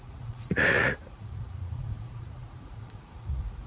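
A man's single short breath, like a sigh, about a second in, in an otherwise near-silent pause. A faint click comes near the end.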